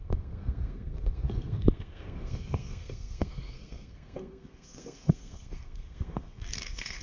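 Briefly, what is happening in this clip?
Someone climbing stairs: irregular footsteps, clothing rubbing on the microphone and heavy breathing, with some muffled talk.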